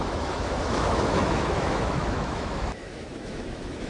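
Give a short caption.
Sea waves surging and washing against the shore, with wind rumbling on the microphone.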